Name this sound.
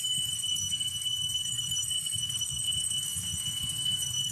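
tone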